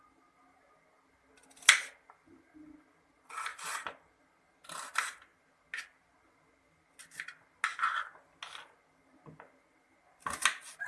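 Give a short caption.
Kitchen knife chopping a red onion on a plastic chopping board: separate sharp taps of the blade cutting through the onion onto the board, irregularly spaced with short pauses.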